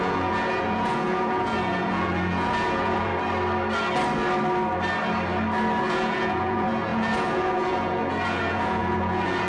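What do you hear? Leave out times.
Large swinging church bells, the Stephanus bell among them, ringing close up in the belfry: a steady stream of overlapping clapper strikes over a lasting hum. The sound is muffled by sound damping on the recording.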